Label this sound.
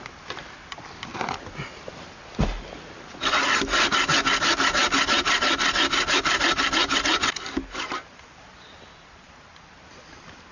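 saw and hatchet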